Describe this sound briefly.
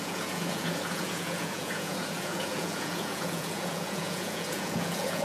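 Steady running and splashing water over a low, steady hum: an aquarium filter or pump running.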